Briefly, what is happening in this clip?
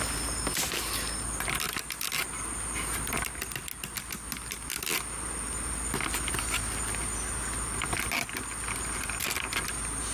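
Sharp crackles and clicks from movement on dry leaf litter and twigs.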